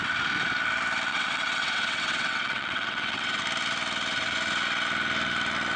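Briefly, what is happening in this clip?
Kubota RT140 single-cylinder diesel engine of a two-wheel walking tractor running steadily under load, hauling a trailer of rice sacks through mud.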